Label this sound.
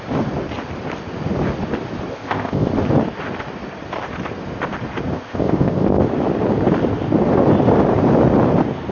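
wind noise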